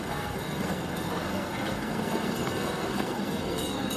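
City street traffic: pickup trucks driving past close by, a steady mix of engine and tyre noise.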